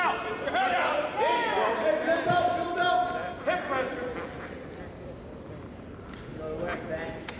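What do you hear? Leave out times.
Indistinct shouting from the sidelines of a wrestling match.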